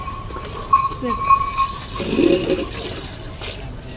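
Buffalo being milked by hand: short squirts of milk into a steel pail, with a sharp clink about a second in and a few ringing metallic strokes after it. A brief low call, voice-like, is heard about two and a half seconds in.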